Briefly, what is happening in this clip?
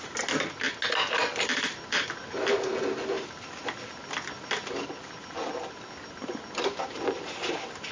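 Scattered clicks, knocks and light rattles of gloved hands and tools working a serpentine belt onto the pulleys of an Audi 2.8 V6, in irregular clusters.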